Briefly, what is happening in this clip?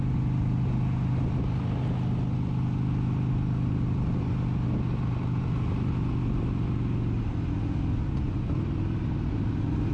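1996 Harley-Davidson XLH883 Sportster's 883 cc air-cooled V-twin running under way at cruising speed, its note steady, with wind rumble on the microphone.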